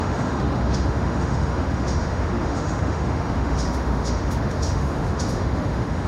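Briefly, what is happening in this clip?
Steady outdoor background noise with a low rumble, and faint, short, high chirps scattered throughout.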